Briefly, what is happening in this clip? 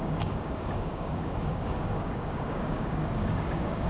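Steady low rumble of wind buffeting the microphone and street traffic noise, heard from a bicycle riding through city streets.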